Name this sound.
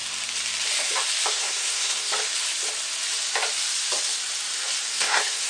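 frying pan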